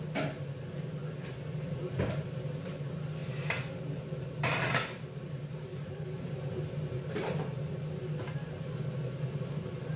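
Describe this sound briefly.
Kitchen cooking sounds.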